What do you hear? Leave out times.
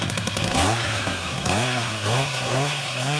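Kawasaki TJ53E two-stroke brush-cutter engine (46 mm bore) running loud, blipped by hand on the throttle.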